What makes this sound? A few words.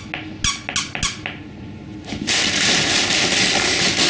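squeaky toy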